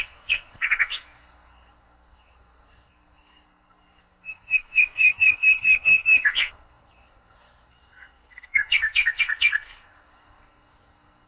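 A songbird singing three short phrases of rapid repeated chirps, a few seconds apart.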